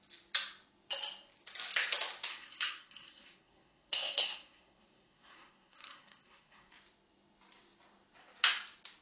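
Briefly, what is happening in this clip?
Ice cubes cracking loose as a plastic ice cube tray is twisted and pressed, and cubes clinking into a glass jar: irregular sharp cracks and clinks.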